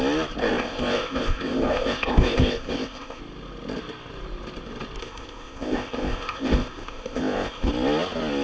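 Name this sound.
dirt bike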